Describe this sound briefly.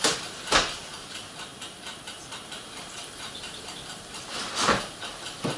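Irregular clicks and light knocks of small items being shifted about while someone rummages for model paint.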